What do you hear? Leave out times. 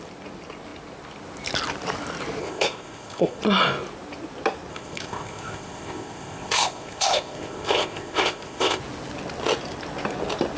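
A person chewing and biting food, with many short crisp crunches and clicks throughout.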